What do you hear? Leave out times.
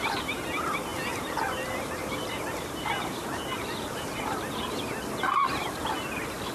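Poultry calling.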